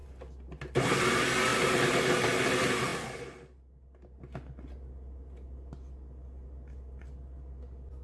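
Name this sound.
food processor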